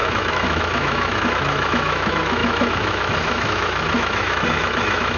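A tractor engine running steadily at idle with a knocking beat, for a miniature model tractor.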